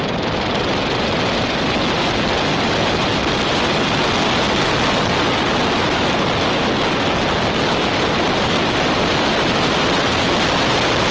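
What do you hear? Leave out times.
Loud, steady wind rush on the microphone of a motorcycle riding at road speed, with the Yamaha SR 500's single-cylinder engine running underneath.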